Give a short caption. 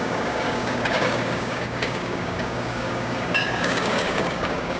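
Diesel engines of heavy track-work machines, a crawler loader and an excavator, running steadily while handling ballast, with a low engine hum under scattered metallic clanks.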